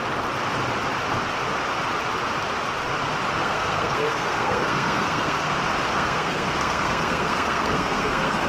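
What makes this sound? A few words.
rain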